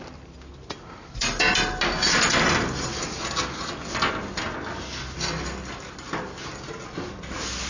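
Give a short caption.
Irregular knocks, clinks and scraping of hand work at a large steel loader bucket, as measuring tools are handled and set against its plate.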